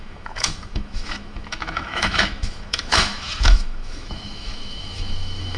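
Plastic clicks and knocks from handling the opened Sony WM-EX19 Walkman and pressing its controls. About four seconds in, a steady high tone starts, with a low hum joining under it: the Walkman playing a test tape for a wow and flutter check on its new belt.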